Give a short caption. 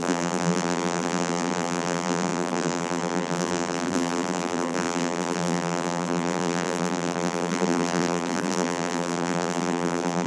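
Steady rush of stream water flowing below a lake spillway.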